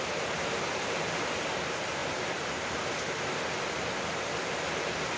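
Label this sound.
rain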